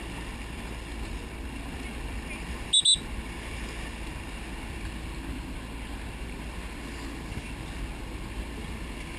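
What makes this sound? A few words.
whistle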